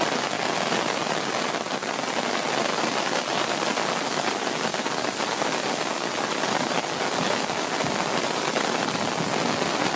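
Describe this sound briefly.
Heavy rain falling on wet paving and cobbles: a dense, even hiss that holds steady throughout.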